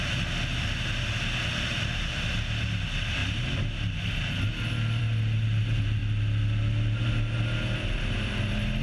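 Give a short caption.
Race car engine pulling hard at speed on a track lap, its pitch falling and climbing again as the revs change through the corners, with a steady rush of wind and road noise on the bonnet-mounted camera.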